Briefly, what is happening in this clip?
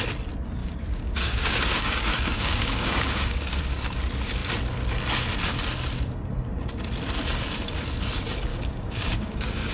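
Bagged ice being emptied into a soft cooler.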